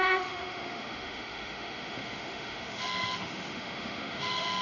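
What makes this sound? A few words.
train horn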